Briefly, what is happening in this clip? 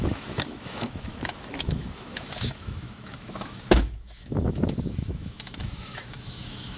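Road traffic passing, the noise swelling and fading as vehicles go by, with abrupt breaks where the recording cuts.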